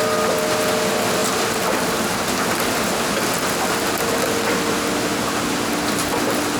Soundscapes > Urban
Part of my "Aeolian Harp" pack. An interior domestic soundscape, with an aeolian harp playing in the wind as it begins to rain. The aeolian harp sits in a windowsill with the breeze coming in through the window. The aeolian harp is a prototype that I have made, and is constructed of maple plywood and mahogany, with nylon guitar strings tuned in unison to G3. This has been edited, with various cuts crossfaded due to wind noise that I had not accounted for. Featuring:
rain
wind in trees outside, rustling bushes and leaves
sounds of human activity inside and outside, including shuffling of drawing pencils in a case
Recorder: Sony PCM-D50, 90-degree mic pattern, no wind sleeve.